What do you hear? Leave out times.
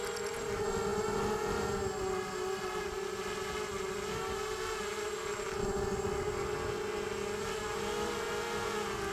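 FPV250 mini quadcopter's brushless motors and propellers whining in flight, heard close up through the onboard camera's microphone. The pitch is steady but wavers up and down a little as the quad manoeuvres, over a low, uneven buffeting on the microphone.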